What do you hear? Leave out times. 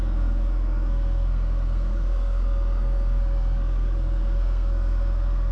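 Excavator's diesel engine running steadily, heard from inside the cab while the machine travels.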